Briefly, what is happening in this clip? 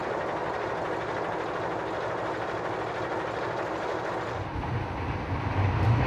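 Napier Deltic 18-cylinder opposed-piston two-stroke diesel in a Class 55 locomotive being started.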